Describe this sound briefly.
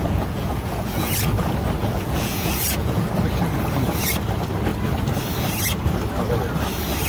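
Pedal boat's paddle wheel churning the water as it is pedalled.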